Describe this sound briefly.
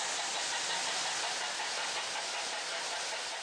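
O gauge model Chessie Steam Special passenger train running along the track, a steady hissing running noise.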